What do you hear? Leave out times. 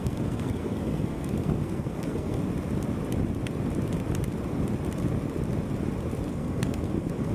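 Wind and heavy rain on the camera of a motorcycle riding at highway speed: a steady low rush of wind and wet-road tyre spray.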